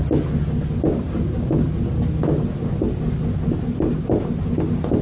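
Marker pen writing on a whiteboard: a string of short, separate strokes, about one or two a second, as letters are written.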